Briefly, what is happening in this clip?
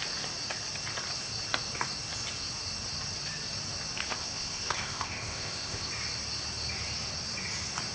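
Steady high-pitched chorus of insects such as crickets or cicadas.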